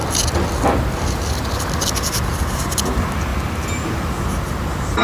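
Low steady rumble of a vehicle engine running, with a few light clicks. Near the end there is one short, loud, pitched sound.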